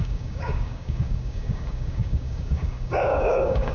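An animal call with a wavering pitch, under a second long, near the end, after a fainter falling call about half a second in; a low rumble runs underneath.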